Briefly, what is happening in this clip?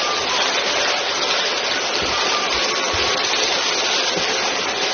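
Sliced onions sizzling steadily in hot oil in a frying pan as they fry towards golden brown.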